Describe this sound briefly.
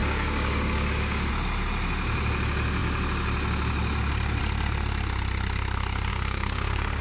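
Swaraj 855 FE tractor's three-cylinder diesel engine running steadily under load while the tractor drags a rotavator through flooded paddy mud, with a deep low hum.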